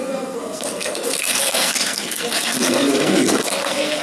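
Water pouring from a plastic bottle into a plastic container, starting about a second in and running steadily.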